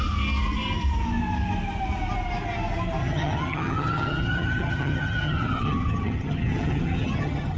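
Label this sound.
siren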